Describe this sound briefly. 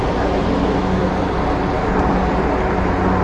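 Light rail train running steadily along the track, heard from inside the driver's cab: an even running noise with a constant hum.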